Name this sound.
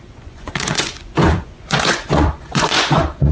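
slime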